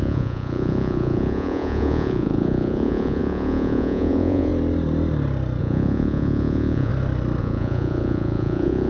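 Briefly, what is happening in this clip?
KTM 350 EXC-F's single-cylinder four-stroke engine under riding, revving up and dropping back again and again as the throttle is opened and closed.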